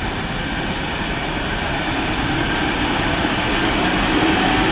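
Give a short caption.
ET2M electric commuter train coming closer and running past, growing steadily louder over a rumble of wheels on rail.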